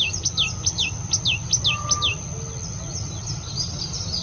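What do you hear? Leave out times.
A tailorbird singing.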